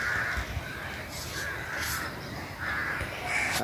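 A bird gives a string of short, harsh calls, about two a second. Near the end a man's voice calls out loudly.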